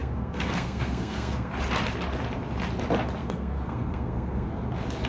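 Wrapping paper being handled for gift wrapping, rustling and crinkling in several short, separate rustles.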